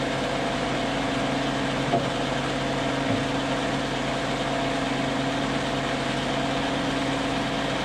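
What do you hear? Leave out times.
Antique circular sawmill running steadily with its 42-inch blade spinning free and no cut under way: an even engine-and-machinery hum with a slight regular throb.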